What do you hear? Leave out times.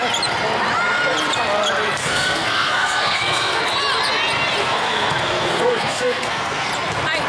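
Volleyball tournament hall: a steady din of many voices and players' calls, with volleyballs being hit and bouncing on the courts. Brief high tones sound a few times.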